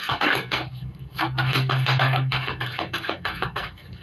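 A deck of tarot cards shuffled by hand: a quick, uneven run of card snaps and clicks, with a brief pause about a second in.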